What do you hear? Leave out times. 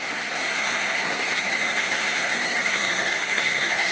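Power drill with a long spiral auger bit boring into the soft gypsum and sandstone ceiling of an opal mine, running with a steady high whine. It is drilling a hole for a dynamite charge under the gypsum layer to reach the opal.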